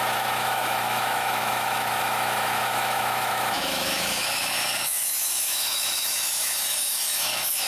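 Electric miter saw running and cutting through small branch wood and scrap board. The sound shifts about three and a half seconds in and stops abruptly near the end.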